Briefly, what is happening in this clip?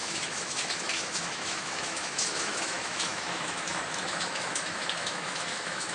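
Steady rain, with water running off a roof edge and many close drops spattering.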